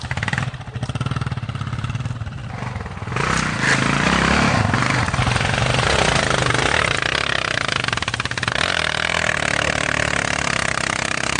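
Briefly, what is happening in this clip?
Yamaha XT600's single-cylinder four-stroke engine being ridden hard, revving up and easing off again and again, its pitch rising and falling.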